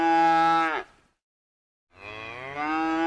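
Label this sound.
cow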